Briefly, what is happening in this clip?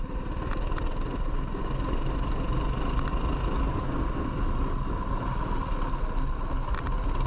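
Go-kart engine running steadily as the kart drives around the track, heard from the driver's seat.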